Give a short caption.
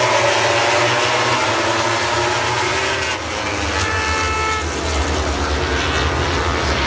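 MotoGP bikes' four-cylinder racing engines rising in pitch as they accelerate past, over crowd noise.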